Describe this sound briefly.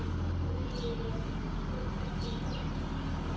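Distant Fiat 766 DT tractor running with its O.S.M.A. flail mowing arm, a low steady drone that swells and eases a few times. Birds chirp in short, quick calls throughout.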